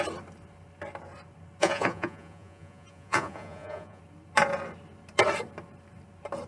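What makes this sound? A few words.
skillet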